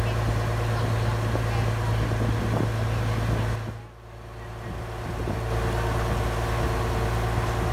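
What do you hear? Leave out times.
A river boat's engine running steadily with a low, even hum, heard from on board while the boat cruises.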